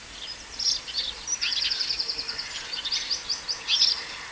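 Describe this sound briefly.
Small birds chirping repeatedly, short high calls throughout. A vehicle passes.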